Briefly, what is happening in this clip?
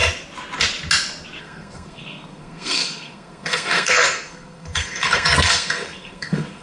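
Light metallic clicks and taps from a hand tool on the cylinder bolts of a two-stroke demolition saw as the freshly fitted cylinder is tightened down. They come in short bursts.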